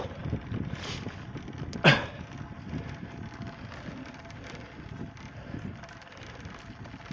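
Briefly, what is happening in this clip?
A bicycle rolling fast over cracked, patched asphalt, with steady tyre and wind noise and a dozen or so sharp, irregular knocks and rattles as it jolts over the cracks.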